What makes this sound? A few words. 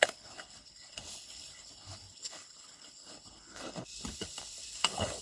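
chopping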